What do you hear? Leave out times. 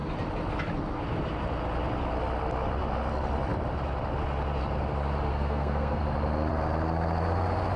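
A John Deere tractor's diesel engine running under way, heard from inside the cab. It has an uneven croaking note that the owner blames on worn-out regenerated Denso injectors, made worse after the engine's power was raised.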